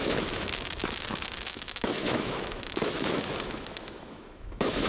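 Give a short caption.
Category 2 combination roman candle firing.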